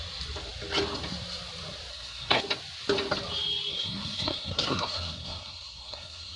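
A spoon stirring and scraping through moong dal paste and ghee in a pan while it roasts on a low flame, with a few sharp scrapes and knocks against the pan, the loudest about two and two and a half seconds in.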